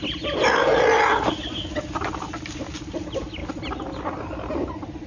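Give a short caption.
Free-ranging chickens feeding: hens clucking and chicks peeping in short high chirps.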